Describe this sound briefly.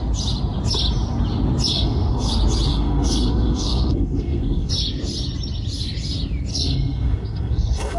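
Marker pen scratching round the outline of a bell base on a black rubber gasket sheet.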